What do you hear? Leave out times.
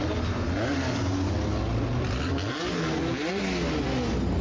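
Historic open-wheel single-seater race cars accelerating past one after another, engines revving hard. The pitch climbs and falls again and again, with quick up-and-down sweeps in the later part.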